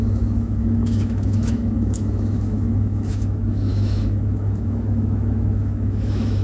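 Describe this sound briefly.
Steady low hum, with a few faint clicks and soft rubbing from small plastic and silicone parts as an ear tip is worked onto a Galaxy Buds 2 earbud by hand.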